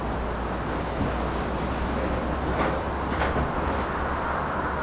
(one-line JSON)
{"title": "Lithuania, Meiliunai, coming to concert", "date": "2011-12-10 12:01:00", "description": "people come to concert to local cultural center", "latitude": "56.02", "longitude": "24.80", "altitude": "66", "timezone": "Europe/Vilnius"}